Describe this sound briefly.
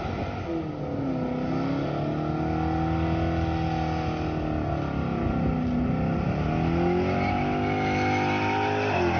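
A car or truck engine revving hard during a burnout, the pitch climbing and falling in repeated pulls over the squeal of spinning tyres.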